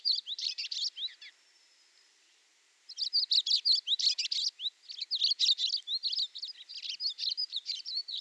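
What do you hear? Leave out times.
Songbird singing.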